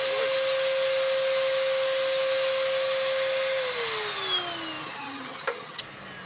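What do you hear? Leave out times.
A small high-speed electric motor runs steadily with a whine and a loud hiss.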